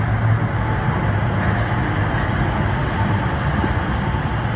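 Rubber-tyred Skytrain people mover arriving at the station platform: a steady rumble with a low hum.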